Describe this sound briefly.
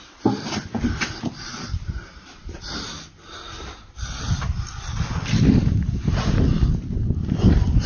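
A man's heavy panting and grunts as he scrambles over a pile of rubble, with irregular scrapes and knocks of loose stones and handling noise.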